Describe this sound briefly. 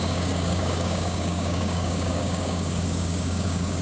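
Truck-mounted water-well drilling rig running steadily, its engine drone under the splash of water and cuttings gushing out of the well from under the rig table.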